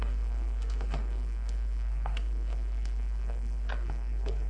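Irregular light plastic clicks and taps of a photocell relay module being handled and fitted into place on its mounting rail, over a steady low hum.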